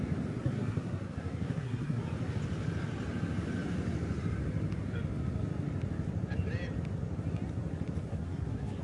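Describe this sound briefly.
Motorcycles and cars pulling away and passing close by at a street crossing, their engines running with pitch rising and falling.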